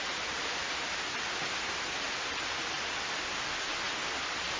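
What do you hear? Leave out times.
Heavy rain falling steadily, an even hiss with no single drops standing out.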